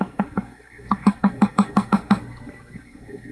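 Metal spoon clinking against the inside of a ceramic mug as a drink is stirred: a quick, even run of light ticks, about six a second, that stops briefly and then comes again louder, ending about two seconds in.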